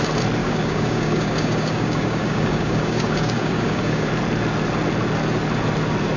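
Oxyhydrogen (HHO) torch flame hissing steadily as it burns on a thin metal rod, with a click about a third of half a second in and a few faint crackles as the metal sparks; a steady low hum runs underneath.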